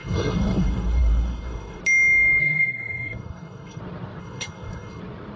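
Metal lathe turning a PPR plastic pipe fitting stops running about half a second in. Then a single sharp metallic ding, the loudest sound, rings out and fades over about a second, followed by a light click.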